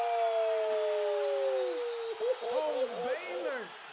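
A man's long drawn-out shout of astonishment, an 'ohhh' held for about two seconds and slowly falling in pitch, then shorter excited exclamations. Arena crowd noise from the game broadcast sits faintly underneath.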